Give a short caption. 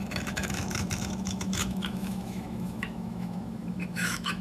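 Knife blade shaving thin curls and crumbly flakes off a bar of old Svoboda-factory soap held in the hand: quick, repeated dry scraping strokes with a few short pauses.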